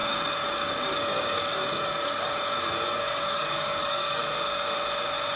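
High-velocity rotary shear apparatus running steadily at 1500 rpm, shearing a pair of andesite rock cylinders pressed together at 1 MPa to frictional melting. It gives a steady machine whine of several held tones over an even hiss, at an unchanging level.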